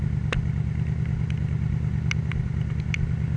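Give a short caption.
2006 Yamaha Royal Star's V4 engine running steadily at cruising speed, with a few short sharp ticks over it.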